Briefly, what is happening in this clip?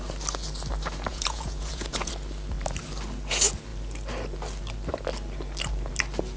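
A person biting and chewing a soft, sticky taro-paste-filled snow-skin mochi: wet mouth sounds with irregular small clicks and smacks, over a steady low hum.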